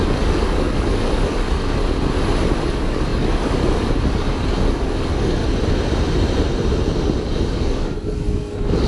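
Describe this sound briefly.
Motorcycle running at road speed with heavy wind rush on the helmet-mounted microphone.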